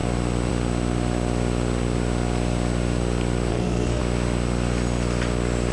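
Steady electrical hum and buzz, a stack of even, unchanging tones, with a faint steady high-pitched whine above it.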